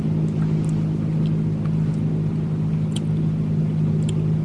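A steady low electrical hum of room equipment, with a few faint light clicks of a knife handled over the food.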